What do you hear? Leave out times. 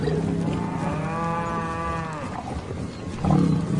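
Cattle mooing.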